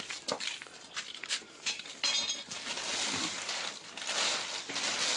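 A plastic sack rustling and crinkling as it is handled, after scattered light clicks and one sharp knock about two seconds in.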